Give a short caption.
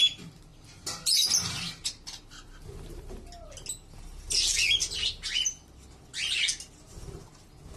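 A flock of budgerigars and cockatiels calling.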